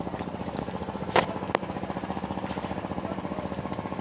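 An engine running steadily with a fast, even pulse of about nine or ten beats a second. Two sharp knocks come close together about one and a half seconds in, the first one louder.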